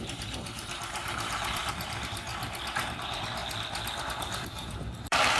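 Single-cylinder diesel engine of a two-wheel power tiller running steadily in a flooded paddy, with an even, rapid chugging beat. It is fairly faint at first, then abruptly much louder and closer about five seconds in.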